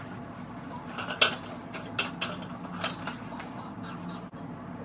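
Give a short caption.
Scattered light knocks and clatters of plastic baby toys and bag contents being handled on a foam play mat, over a steady low hum.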